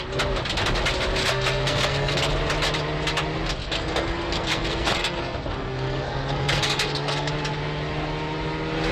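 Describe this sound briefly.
Mitsubishi Lancer Evolution IX rally car's turbocharged four-cylinder launching from the stage start and accelerating hard through the gears, engine pitch climbing and dropping back at each upshift, heard from inside the cabin. Gravel clatters against the underbody throughout.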